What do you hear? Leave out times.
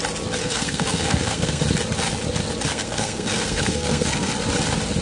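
Dyson V11 Extra cordless stick vacuum running with a steady motor whine.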